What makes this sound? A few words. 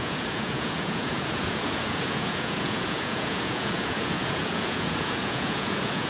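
water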